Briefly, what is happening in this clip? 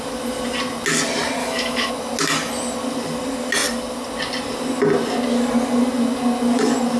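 Metal knocks and clinks of a steel strainer against a steel cooking pot as parboiled rice is tipped in over the chicken layer of a biryani.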